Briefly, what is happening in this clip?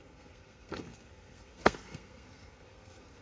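Split firewood being tossed onto a stack in a pickup truck's bed, each piece landing with a sharp wooden knock, about eight in all.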